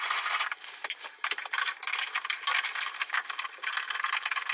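Socket ratchet clicking in quick runs as a bolt is turned in a car's engine bay, with scattered clinks and a few louder knocks of metal tools.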